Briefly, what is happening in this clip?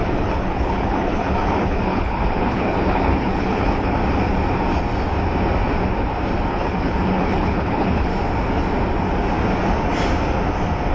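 Osaka Metro 400 series electric train running steadily at speed, heard from inside the passenger car: an even rumble of wheels on rail with a faint steady hum.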